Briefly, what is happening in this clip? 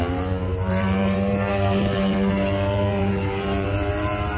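Engine and propeller of a radio-controlled model airplane buzzing steadily, its pitch rising and falling as the plane loops and passes overhead.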